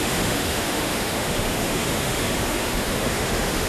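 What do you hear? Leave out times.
Ocean surf breaking on a beach: a steady wash of waves.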